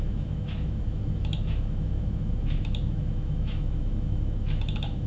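Scattered clicks of a computer mouse and keyboard, about a dozen at irregular intervals, some in quick pairs, over a steady low hum and a faint high whine.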